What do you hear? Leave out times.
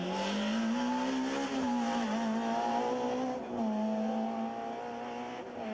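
Rally car engine under hard driving.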